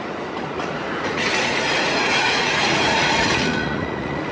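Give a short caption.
CSX double-stack container freight train rolling past, its wheels and cars rumbling steadily on the rails.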